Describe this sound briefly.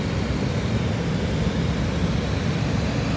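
Steady rush of water pouring over a river weir.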